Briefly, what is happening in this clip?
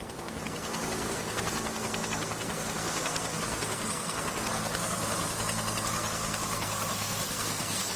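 Bell UH-1B Huey helicopter running: the two-bladed main rotor beating steadily over its Lycoming T53 turbine as it flies in and sets down.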